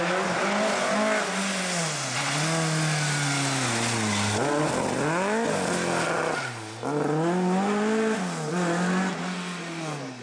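Ford Escort Mk2 rally car's engine revving hard through a hairpin, its pitch climbing and dropping several times, with tyres squealing as the car slides sideways.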